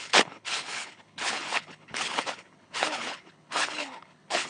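Someone bouncing on a trampoline: a regular rustling thump about every three-quarters of a second, with short squeaks in several of the bounces.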